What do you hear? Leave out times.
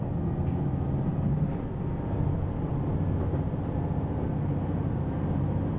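JR Shikoku 2000 series diesel railcar heard from inside the passenger cabin while running: a steady underfloor diesel engine drone over the rumble of the wheels on the rail, with a faint high whine.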